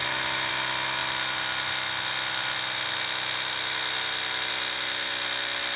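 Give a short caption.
Small electric air compressor of a Legend Air-A air-suspension kit running with a steady, even hum, pumping air into the motorcycle's rear air monoshock to raise it.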